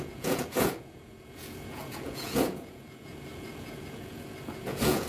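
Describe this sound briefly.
Scattered knocks and clicks from work on the sheet-metal casing of a split air conditioner's outdoor unit, with a cordless drill-driver in use, over a steady low hum.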